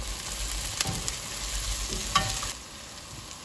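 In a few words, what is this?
frying onions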